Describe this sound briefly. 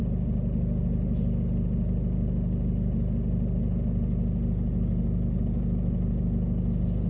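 Steady low rumble of vehicle engines running close by in the street.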